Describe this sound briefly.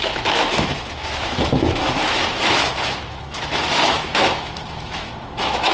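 Clear plastic bag crinkling and rustling in irregular bursts as it is pulled off a new leaf blower and shaken loose.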